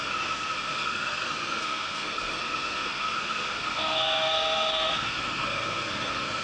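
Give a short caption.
Inside the cab of a Yurikamome rubber-tyred automated guideway train.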